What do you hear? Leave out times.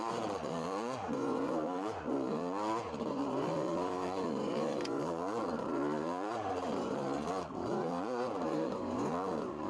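Yamaha YZ250 two-stroke single-cylinder engine revving up and down over and over as the throttle is worked on a rough trail.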